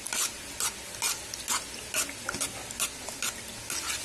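A spoon stirring and mashing a thick mash of boiled elephant foot yam, chilli powder, turmeric and tamarind water in a pot, with the spoon clicking against the pot about twice a second.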